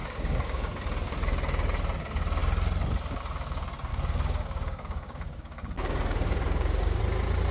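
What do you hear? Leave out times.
Diesel engines of a backhoe loader and tractor running at work, the deep engine rumble swelling and easing several times.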